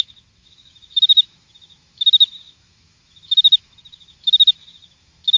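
Cricket chirping: short chirps on one high pitch, about one a second, each a quick run of pulses, with fainter chirps in between.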